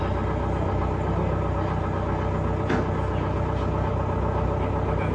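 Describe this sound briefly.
An engine idling steadily, a constant even drone with no revving, with faint voices and the odd clank of work in the background.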